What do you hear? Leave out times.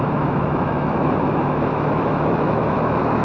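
Four-wheeler (ATV) engine running steadily under way, heard from on board.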